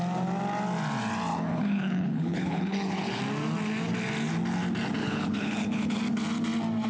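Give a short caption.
Several demolition derby car engines revving hard together, their pitch rising and falling over and over as the cars accelerate, turn and back up.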